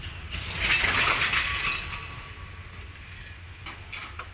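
Railway cars clanking during shunting: a loud burst of metallic clatter about a second in, lasting about a second and then dying away, over a steady low rumble.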